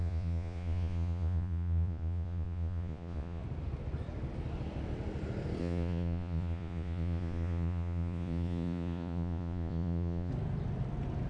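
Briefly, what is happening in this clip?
Road traffic noise: a steady low rumble of vehicles.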